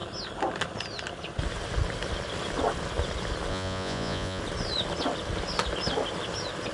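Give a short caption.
Mushroom curry sizzling and bubbling in a wok, with a steel ladle stirring and knocking against the pan in a string of short clicks and knocks.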